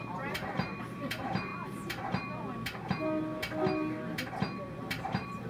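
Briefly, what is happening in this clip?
Metra commuter train heard from its cab car while running, with a steady low hum and a string of regular sharp clicks from the wheels over the rails.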